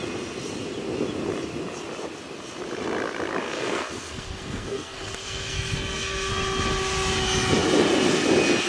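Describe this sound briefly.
Align T-Rex 760 radio-controlled helicopter in flight: a whine from its rotors and motor whose pitch drifts up and down as it manoeuvres. Gusty wind rumbles on the microphone.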